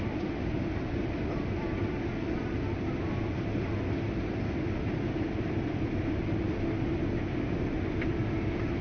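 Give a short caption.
Combine harvester running at harvest: a steady, loud engine-and-machinery drone with no breaks, heard from inside the cab.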